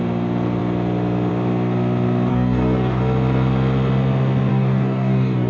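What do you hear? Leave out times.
Suzuki GSX-S150's single-cylinder engine running under way at a steady cruising speed.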